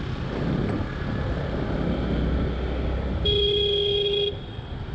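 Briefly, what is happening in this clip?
Wind buffeting the microphone and traffic noise while riding a two-wheeler through city traffic.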